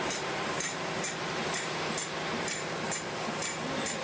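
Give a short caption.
Paper tube machine running.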